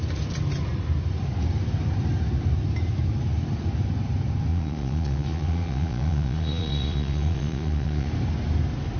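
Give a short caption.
Steady low rumble of street traffic.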